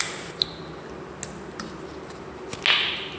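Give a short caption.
Hard plastic slime containers being opened by hand.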